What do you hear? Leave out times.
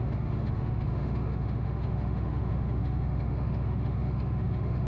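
Semi truck's diesel engine pulling a loaded rig uphill, heard from inside the cab as a steady low drone.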